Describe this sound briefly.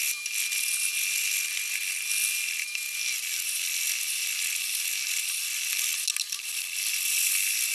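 Kitchen knife blade being sharpened on a 400-grit diamond stone.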